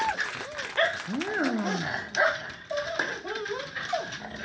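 A small dog whining and yipping in short rising-and-falling cries, with two sharp yelps, about a second in and near the middle.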